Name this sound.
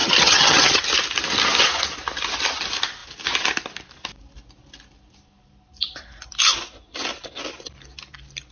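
chewing chips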